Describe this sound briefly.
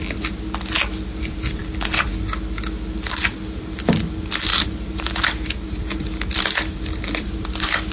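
Sticky glossy slime being pressed out of a plastic heart-shaped mould and squeezed and stretched by hand, giving sharp, irregular clicks and crackles.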